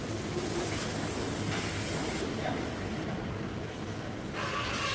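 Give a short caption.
Steady rumble of fish-processing-room machinery.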